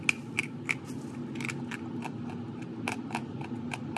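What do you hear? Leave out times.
Chalk being bitten and chewed: sharp, irregular crunches and cracks scattered throughout, over a steady low background hum.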